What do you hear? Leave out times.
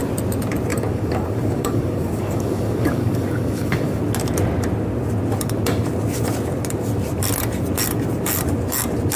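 Hand ratchet clicking as it runs in the bolt that holds the power steering pressure hose fitting to the steering rack.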